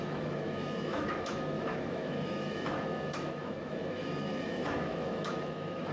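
Power hammer running and forging a red-hot steel bar, a continuous heavy pounding with sharper metallic clanks every second or so.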